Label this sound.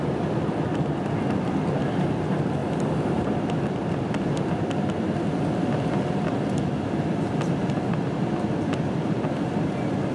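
jet airliner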